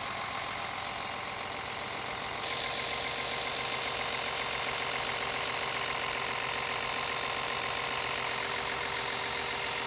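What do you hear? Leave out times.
Scania R 450 truck's 13-litre inline-six diesel idling steadily.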